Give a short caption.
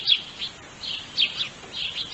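Small songbirds chirping over and over in quick short notes.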